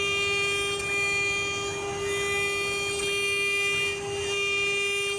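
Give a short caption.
Small four-axis CNC router's spindle running with a steady high whine as its tapered bit carves a wooden figure turning on the rotary axis, a rough cutting noise under the whine.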